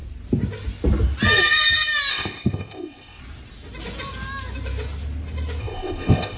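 A baby goat kid bleating: one long loud bleat about one and a half seconds in, with a few low knocks just before it.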